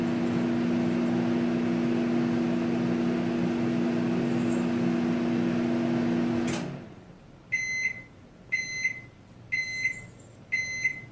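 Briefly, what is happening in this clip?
Microwave oven running with a steady hum that cuts off suddenly.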